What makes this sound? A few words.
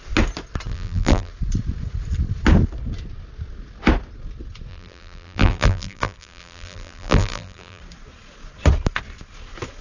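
hammer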